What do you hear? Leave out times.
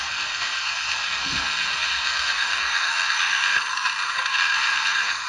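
1:87 micro RC truck driving: the steady whir of its tiny drive motor and gears.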